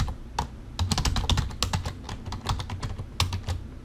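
Computer keyboard keys clicking as a password is typed, the keystrokes coming in quick, uneven runs.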